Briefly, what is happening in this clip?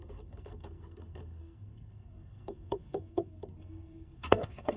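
Scattered short clicks and knocks.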